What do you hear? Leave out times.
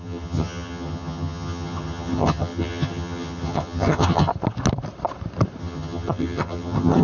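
Handling noise from a camera held against a nylon jacket.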